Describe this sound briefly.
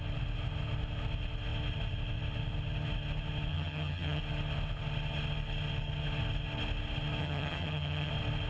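Motorboat engine running steadily as the boat cruises, with wind and water noise on the microphone.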